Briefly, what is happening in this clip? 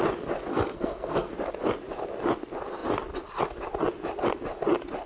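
Biting and chewing a packed block of powdery frost ice, close-miked: a dense, continuous run of crisp crunches and crackles, some bites louder than the rest.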